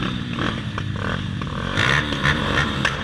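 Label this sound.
motorcycle engine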